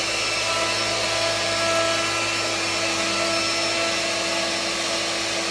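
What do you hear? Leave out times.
Electric plunge router running steadily at full speed as it cuts along the edge of a timber tabletop. It makes a constant motor whine, with its pitch lines shifting slightly as the bit takes the wood.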